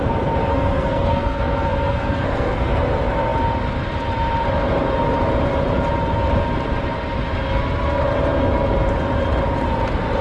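PistenBully 600 snow groomer running steadily under load as it pushes snow with its front blade: a dense diesel engine drone with a steady high whine on top.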